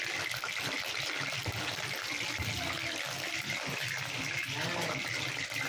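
Hot oil sizzling and crackling steadily in an iron kadhai over a gas burner, bubbling at frying heat.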